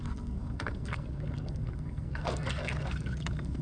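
Shallow water splashing and trickling as hands and rubber boots move through it while razor clams are scooped up, in short bursts about a second in and again between two and three seconds, over a steady low rumble.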